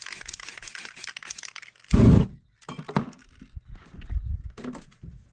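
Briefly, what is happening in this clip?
Aerosol spray-paint cans hissing in long bursts, between them paper masks crinkling and tearing and knocks of handling on the work surface.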